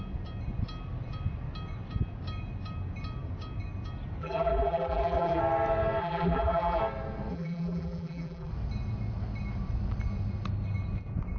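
CSX freight locomotive approaching with a steady low engine rumble, sounding one long horn blast about four seconds in. A crossing bell dings rapidly, about four strokes a second.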